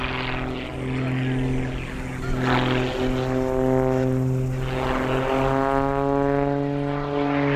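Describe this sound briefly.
Pitts aerobatic biplane's engine and propeller running through aerobatic manoeuvres.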